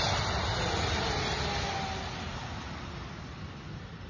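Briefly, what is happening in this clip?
Wide-body twin-jet airliner on final approach, its engines' whine and rumble growing louder as it comes in low.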